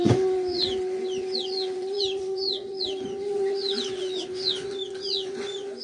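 Chicks peeping: short, falling, high chirps repeated a few times a second, over a single long steady tone that stops just before the end.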